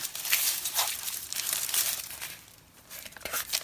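Paper rustling and crinkling as the pages of a handmade junk journal are turned by hand, busiest in the first two seconds, with a few light clicks near the end.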